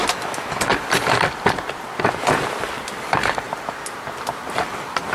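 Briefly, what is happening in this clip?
Close handling noise.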